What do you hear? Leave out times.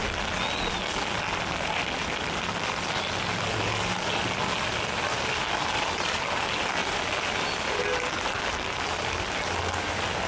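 Steady rain falling and pattering on wet surfaces, a dense even hiss of drops. A few short high chirps sound now and then.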